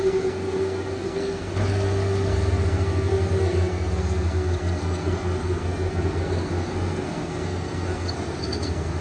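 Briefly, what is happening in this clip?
Komatsu crawler bulldozer's diesel engine running under load while pushing dirt. The engine note steps up and down a few times, with a steady whine riding over it.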